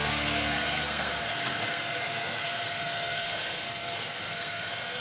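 Simplus 17000Pa vacuum cleaner running with its brush nozzle on a dusty door track: a steady rush of air with a thin high whine from the motor.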